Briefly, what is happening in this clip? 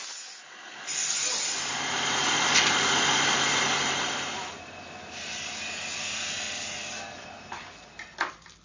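A steel knife blade being ground on a bench grinding wheel.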